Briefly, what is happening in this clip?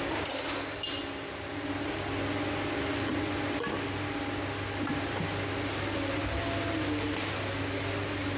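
Scattered metallic clinks and knocks of tools and parts being handled during a jet ski engine rebuild, about seven in all.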